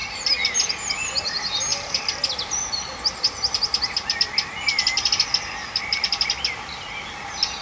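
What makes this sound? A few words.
birds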